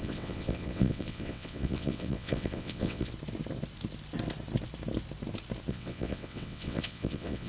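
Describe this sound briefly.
Wood logs burning in a fireplace: a low, steady rumble of flames with frequent, irregular sharp crackles and pops.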